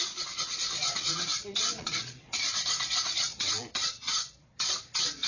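Metal utensil scraping and clattering against cookware in a run of short strokes, stopping and starting every second or so.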